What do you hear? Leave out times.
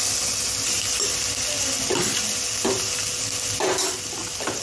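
Marinated fish pieces sizzling as they hit a hot, dry non-stick kadai with no oil, with a few sharp clinks and knocks of a slotted metal spoon against the pan as more pieces are laid in.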